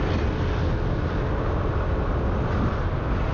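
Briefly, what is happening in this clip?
Motor scooter on the move, heard from the rider's seat: the small engine running steadily under heavy wind and road noise.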